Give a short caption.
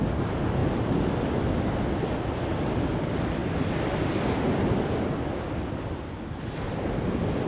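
Ocean surf washing onto a sandy beach, swelling and falling as each wave comes in, with wind buffeting the microphone.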